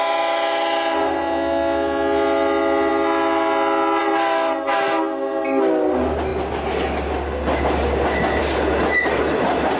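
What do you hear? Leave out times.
LIRR EMD DE30AC diesel locomotive's Nathan K5LL five-chime air horn blowing a long, long, short, long sequence on approach.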